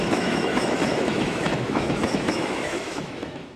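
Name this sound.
level crossing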